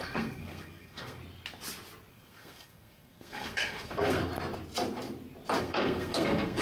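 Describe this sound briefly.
Steel replacement body panel on a 1966 Ford Bronco clanking and scraping against the body as it is worked into place.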